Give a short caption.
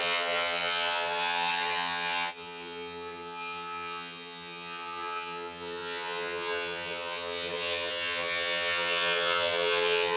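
Radio-controlled model helicopter flying overhead: a steady high whine from its motor and rotors. The sound sweeps and shifts in tone as it moves about the sky.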